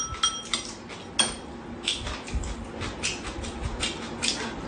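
Metal spoons and chopsticks clinking and tapping against ceramic bowls while eating, a run of light clinks, a few of them ringing briefly near the start.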